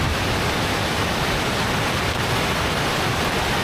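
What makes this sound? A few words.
waterfall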